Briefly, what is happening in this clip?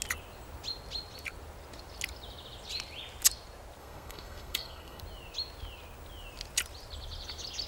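Wild animal calls in forest ambience.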